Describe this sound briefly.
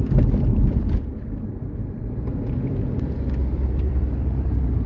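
Steady low rumble of a car driving at speed, heard from inside the cabin: engine and tyre noise on the road.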